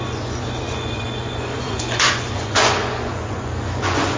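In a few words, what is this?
pan tongs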